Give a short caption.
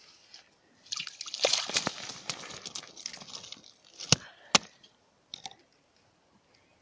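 Crunching and scraping of broken ice chips and slush around an ice-fishing hole as a fish is handled.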